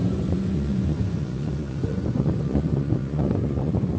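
A motor vehicle's engine running steadily under heavy wind rumble on the microphone.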